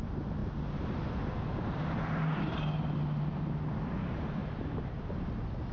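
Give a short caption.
Steady rumble of a car driving along a city street, with wind buffeting the microphone.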